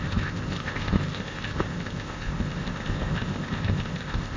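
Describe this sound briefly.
Skis sliding over groomed snow during a descent: a steady low rumble of the skis on the snow with scattered small clicks and scrapes.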